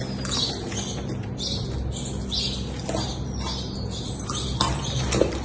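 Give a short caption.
A dog eating from a steel bowl: irregular crunching and chewing.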